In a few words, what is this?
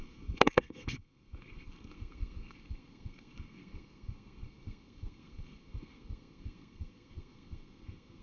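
airsoft gun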